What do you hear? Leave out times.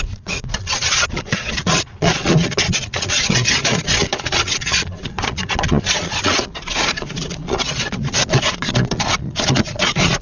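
Continuous irregular rubbing and scraping, made up of many quick, uneven strokes.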